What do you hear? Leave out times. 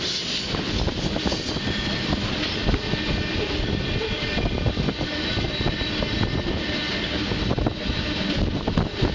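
Freight train running, heard from aboard a moving car.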